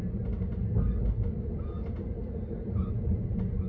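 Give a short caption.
Passenger train running, heard from on board: a steady low rumble with a constant hum and scattered faint clicks.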